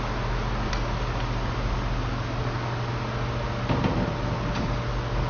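Shop fan running with a steady hum and whoosh, with a few faint light clicks of handling on top.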